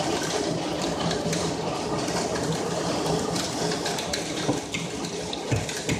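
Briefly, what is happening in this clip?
Hail falling thick and fast in a hailstorm.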